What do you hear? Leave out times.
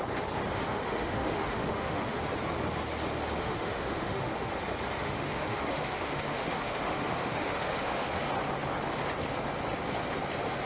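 Go-kart engine running at speed as the kart laps the track, under a steady rushing noise that stays loud and even throughout.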